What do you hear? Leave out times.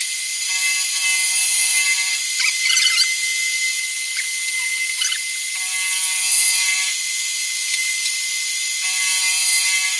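A milling machine spindle turning an end mill at about 1300 RPM, cutting along the sides of an aluminium test piece.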